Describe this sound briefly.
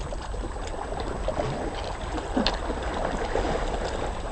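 Small sea waves lapping and trickling over a pebble shore: a steady, soft wash of water.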